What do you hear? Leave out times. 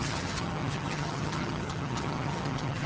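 Thin Bible pages being leafed and rustled by hand in several soft strokes, over a steady low hum.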